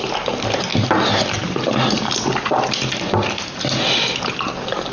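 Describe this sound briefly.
Close-miked eating sounds of wheat fufu and drawy ogbono soup eaten by hand: wet, sticky squelching from fingers working the swallow in the soup, and chewing, as a busy run of small clicks.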